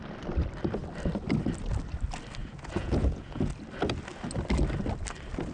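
Small waves slapping irregularly against a plastic sit-on-top kayak hull, with wind buffeting the microphone.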